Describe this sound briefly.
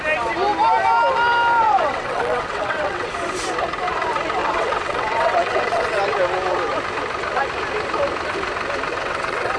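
A farm tractor's engine running steadily close by as it pulls a loaded trailer.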